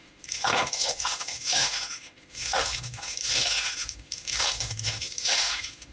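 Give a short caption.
Clear disposable plastic glove crinkling and crackling as a hand mixes and squeezes sushi rice.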